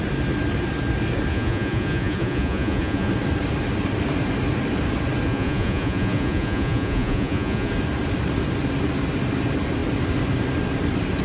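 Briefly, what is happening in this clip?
Cockpit noise of a C-17 Globemaster III taxiing: a steady rush of its four turbofan engines at low power mixed with ventilation hiss.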